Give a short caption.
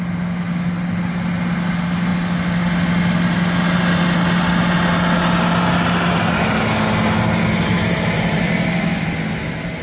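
John Deere 8400R tractor's diesel engine running steadily under load as it pulls a 2680H disk ripper through stubble.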